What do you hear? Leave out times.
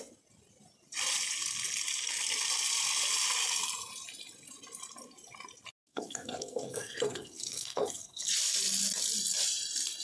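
Camp cooking sounds.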